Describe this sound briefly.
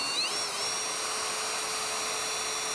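Cordless drill boring a pilot hole through stovepipe.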